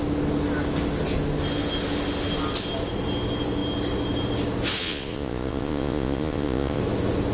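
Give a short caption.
Cabin sound of a New Flyer XDE40 diesel-hybrid city bus under way: the steady hum of its Cummins L9 diesel and Allison hybrid drive with road noise.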